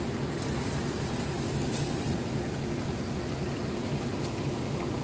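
Diesel engine of a train standing at the platform, running steadily with a low drone, cutting off abruptly near the end.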